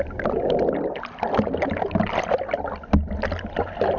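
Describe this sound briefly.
Muffled gurgling and sloshing of seawater around a camera held underwater, in irregular surges with scattered knocks and bubbling.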